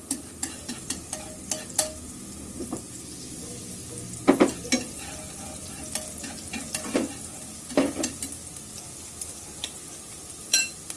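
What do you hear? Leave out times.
Minced shallots and garlic sizzling in hot oil in a nonstick frying pan, fried until fragrant, with a utensil stirring and tapping against the pan. Frequent light taps.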